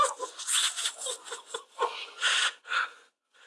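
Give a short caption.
A man retching and gagging into a plastic bag.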